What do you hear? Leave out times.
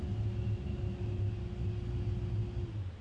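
1990 Saleen SC Mustang's V8 engine rumbling as the car drives off and stops.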